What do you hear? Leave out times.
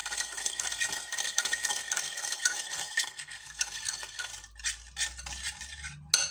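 Wire whisk beating egg yolk, sugar and oil in a bowl, the wires clicking rapidly against the bowl's sides.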